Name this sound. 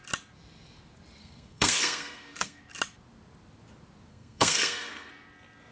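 air rifle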